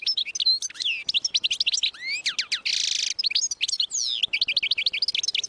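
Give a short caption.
European goldfinch singing.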